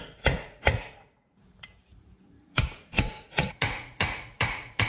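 Hammer striking a steel pin punch to drive a wheel stud into a Toyota Land Cruiser FJ40 front hub and brake rotor, metal on metal. There are three blows, a pause of about a second and a half, then seven quicker blows at about two and a half a second, each ringing briefly.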